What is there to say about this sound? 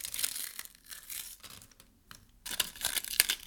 Sound effects > Objects / House appliances
Chips crunching
A pile of chips (or other crunchy objects) being crunched and pressed on